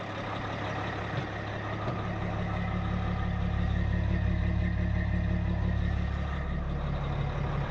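1990 Peterbilt semi's turbocharged six-cylinder Caterpillar diesel idling steadily, soon after an old start from sitting unused all winter.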